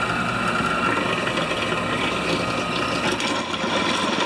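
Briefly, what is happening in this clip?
Bench drill press running with a step drill bit cutting through a steel plate: a steady motor whine over the grinding of the bit in the metal.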